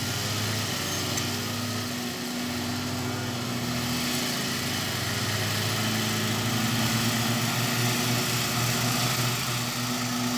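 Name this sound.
lawn mower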